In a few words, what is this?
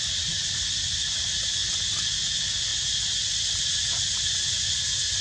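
insects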